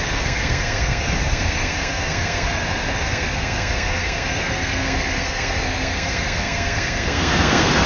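Steady low rumble of distant machinery and engines. About seven seconds in it gives way to a louder, steady hiss from a torch cutting structural steel.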